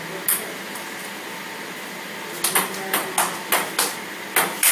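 Table tennis ball clicking off paddles and the table during a rally: one hit about half a second in, then a quick run of about nine sharp clicks in the last two and a half seconds.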